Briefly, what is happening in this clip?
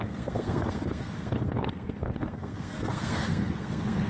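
Wooden fishing boat running under engine power through the sea, its hull slapping and splashing through the waves in irregular bursts of spray, with wind buffeting the microphone.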